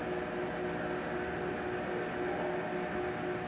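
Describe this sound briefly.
Electric power-tilt drive of a 1993 P&H WP12 welding positioner running, a steady motor-and-gearbox whine with several held tones as the table tilts.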